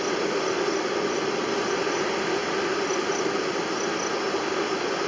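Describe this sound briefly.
Steady hum of a honeybee colony with the hive opened and frames out, bees in the air. Faint short high chirps come in small runs of two to four throughout.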